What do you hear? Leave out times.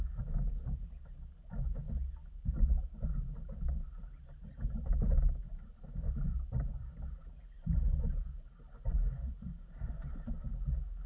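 Small waves slapping against the hull of an inflatable boat, with wind buffeting the microphone.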